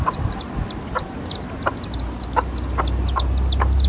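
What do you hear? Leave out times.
A brood of newly hatched chicks peeping continuously.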